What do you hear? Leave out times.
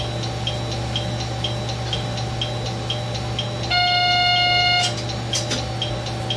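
KiHa 120 diesel railcar running along the line, heard from the cab: a steady low engine drone with a few constant tones over it and a fast, even ticking.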